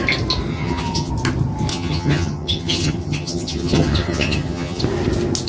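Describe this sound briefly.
Crackle of a wood cooking fire under a wok of hot oil, a steady hiss with many small irregular clicks, mixed with the light clicks and scrapes of a knife trimming and peeling sprouted onions.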